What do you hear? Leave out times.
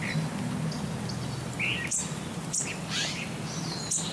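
Birds chirping and singing.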